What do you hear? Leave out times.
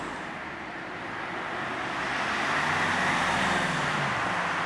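Road traffic.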